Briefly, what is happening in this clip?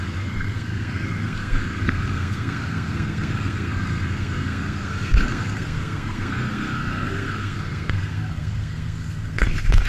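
Side-by-side UTV engine running steadily at low speed while crawling over a rocky trail, with a wavering whine above the engine note.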